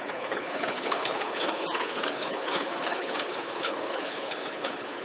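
Kyocera laser multifunction printer running a print job, feeding a page through with a steady mechanical whir and many small clicks. It is printing a network status page.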